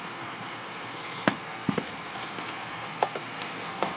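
A person chewing a mouthful of freeze-dried granola cereal softened in cold water, with small mouth clicks and one sharp click about a third of the way in, over a steady hiss.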